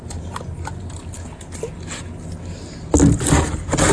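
A steady low background hum, then about three seconds in a plastic water bottle handled close to the microphone, crinkling in a sudden loud burst followed by several shorter bursts.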